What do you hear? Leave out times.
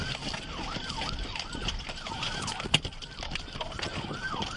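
Police car siren yelping in quick repeated rising sweeps.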